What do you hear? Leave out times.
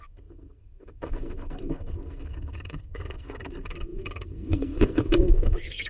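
A pigeon and a myna scuffling inside a wooden nest box.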